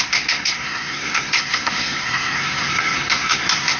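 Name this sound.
hand tools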